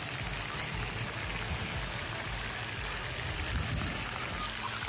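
Splash pad water jets spraying and spattering onto the wet surface: a steady hiss of falling water, with a couple of brief low bumps about four seconds in.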